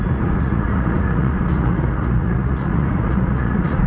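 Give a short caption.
Steady low rumble of a car's engine and tyres on the road, heard from inside the cabin while driving at a constant speed.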